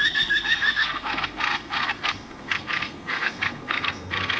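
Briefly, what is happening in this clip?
Merlin calling.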